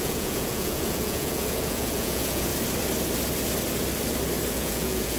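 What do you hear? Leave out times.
Wheat threshing machine running with a steady, loud mechanical din and a constant low hum underneath.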